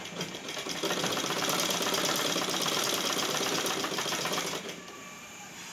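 Sewing machine stitching through fabric: it picks up speed over the first second, runs steadily for about four seconds, then stops a little before five seconds in.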